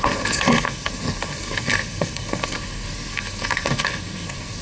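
Light plastic clicks and knocks as a GY6 scooter's plastic cooling-fan shroud is worked loose and pulled off the engine. The knocks come irregularly, the sharpest just after the start, with others near a second in, at about two seconds and just before four seconds.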